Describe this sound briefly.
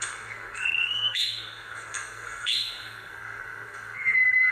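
A bird calling repeatedly.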